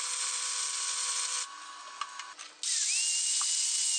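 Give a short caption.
Angle grinder cutting and grinding steel in several runs.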